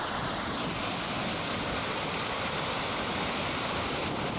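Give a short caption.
Yosemite Falls rushing over the brink close by.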